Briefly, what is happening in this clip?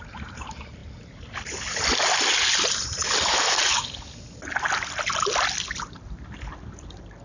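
Small waves of a calm sea washing up over pebbles at the water's edge: four surges of rushing water that swell and fade, with quieter stretches between.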